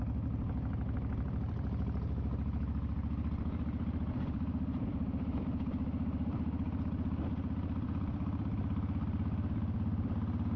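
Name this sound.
motorcycle engine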